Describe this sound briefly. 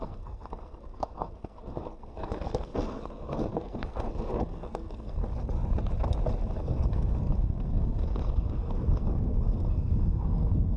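A Canyon Nerve 27.5 mountain bike ridden along a trail: wind rumbling on the helmet camera's microphone.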